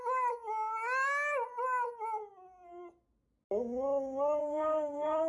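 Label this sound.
dog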